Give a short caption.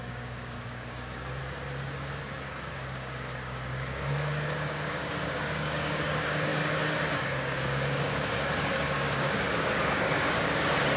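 Forestry harvester's diesel engine running as the machine drives through deep mud on chain-tracked bogie wheels.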